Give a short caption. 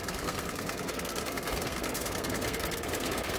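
Two Great Lakes Central diesel-electric locomotives rolling slowly through a grade crossing, their diesel engines running with a steady, rapid throb.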